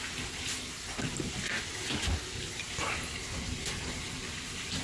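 Kitchenware handled at a sink: a few faint, scattered clicks and light knocks, the sharpest one a little under two seconds in.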